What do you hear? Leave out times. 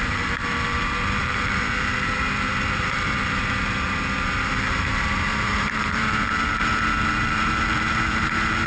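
Ski-Doo snowmobile engine running at trail speed.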